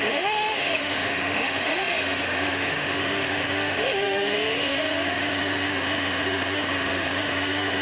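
Force 21 nitro engine of an Ansmann Virus 3.0 RC car running at a steady idle, its revs briefly rising and falling a few times near the start and again about three and a half seconds in, while the engine is being adjusted with a screwdriver.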